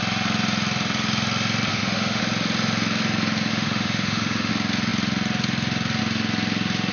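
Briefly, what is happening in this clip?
Murray Lawn Chief rear-engine riding mower's engine running smoothly and steadily.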